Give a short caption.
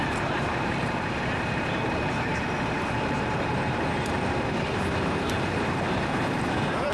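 City street traffic noise around an open-top double-decker tour bus.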